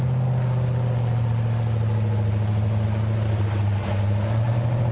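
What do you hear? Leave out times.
Off-road Jeep's engine running steadily under load while the vehicle drives along a muddy trail.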